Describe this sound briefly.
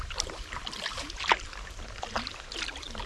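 Kayak paddle strokes on calm water: blades dipping in, with scattered drips and small splashes off the paddle over a low rumble.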